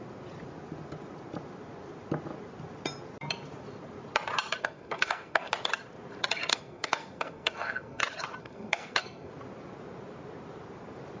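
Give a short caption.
Kitchen knife chopping strawberries on a glass plate, the blade clicking against the glass.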